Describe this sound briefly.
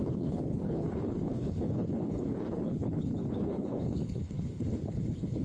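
Wind blowing across the microphone: a loud, steady rumble with no break.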